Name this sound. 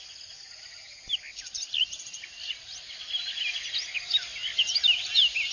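birds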